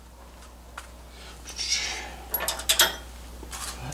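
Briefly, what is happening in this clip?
Steel hitch hardware (bolts, nuts and washers) clinking and clicking as a bolt is fitted by hand into a truck's receiver hitch bracket, in scattered sharp metal clicks and clanks.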